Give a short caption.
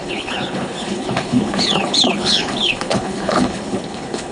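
Bird calling: a quick series of high chirps.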